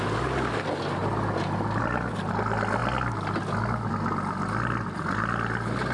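A vehicle's engine running steadily under way, with a constant noisy rush over it.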